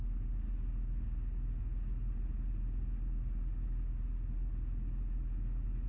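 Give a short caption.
Motorcycle engine running at a steady cruising speed, with a constant low rumble of wind and road noise.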